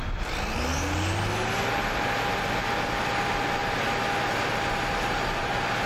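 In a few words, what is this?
tractor engine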